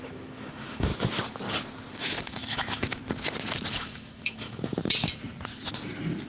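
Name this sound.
handling noise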